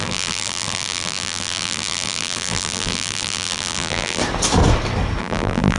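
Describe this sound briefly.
Rustling as kittens scramble and jump after a swinging feather wand toy on a fleece blanket, with a sharp knock early on and a couple of soft thumps of landings later.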